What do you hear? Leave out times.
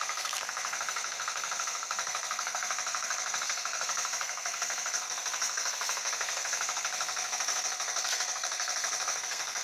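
Walk-behind hand tractor's small engine running steadily under load as it tills weedy ground, a rapid even chugging that grows louder as the machine comes closer.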